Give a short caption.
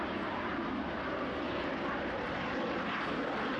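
F-16 fighter jet in display flight, its jet engine making loud, steady noise whose tone slowly drifts in pitch as the aircraft moves.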